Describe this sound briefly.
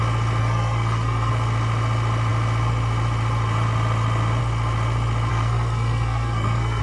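Heavy diesel engines of a backhoe loader and tractor running steadily at one speed.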